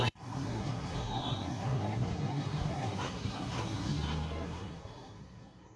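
Busy street noise of traffic and a crowd of voices, with a short high horn toot about half a second in. It starts after a sudden cut from loud chanting voices and fades out near the end.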